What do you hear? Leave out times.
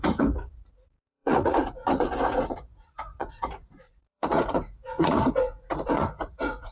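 Irregular clanks, knocks and rattles from hands working on the power window regulator inside a bare sheet-metal car door, in short bursts with pauses between them.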